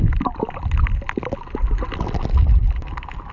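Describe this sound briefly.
Surf washing over a rocky reef shore, with wind on the microphone.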